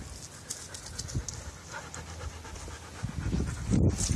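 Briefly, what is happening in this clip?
Dog panting during play.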